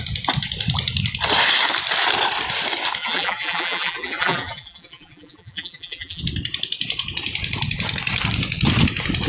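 Rustling and scuffing as a flat plastic lay-flat irrigation pipe is handled and laid out on sand, with footsteps in the sand. A short burst of rushing noise comes about one and a half seconds in, and it goes nearly silent around the middle.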